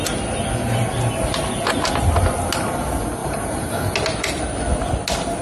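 Scattered, irregular sharp clicks and taps of a 10 mm socket driver on the ignition-coil bolts and plastic coil packs of a BMW M52 engine, as the coils are unbolted.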